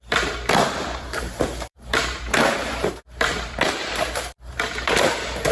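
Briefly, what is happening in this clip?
Skateboard wheels rolling on smooth concrete, with repeated sharp clacks of the board popping, flipping and slapping down on the floor during flip-trick attempts. Several brief silent gaps break it up.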